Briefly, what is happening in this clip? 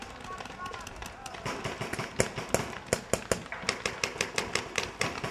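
Paintball markers firing, many sharp pops coming singly and in quick strings, mixed with players' voices.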